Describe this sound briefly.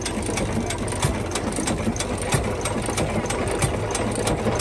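Antique stationary engine running and driving an old-fashioned ice cream freezer: steady rapid mechanical clatter of clicks over a low, even hum.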